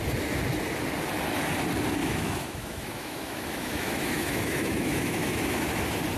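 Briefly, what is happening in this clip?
Small sea waves breaking and washing up a sandy beach.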